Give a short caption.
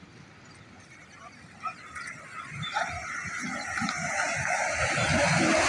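Floodwater rushing through a washed-out road and bridge breach.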